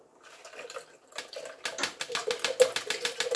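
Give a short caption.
Blended mango juice strained through a fine mesh sieve into a metal jug.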